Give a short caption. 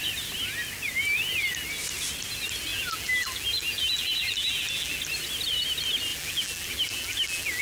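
Wild birds calling together: overlapping chirps and trills.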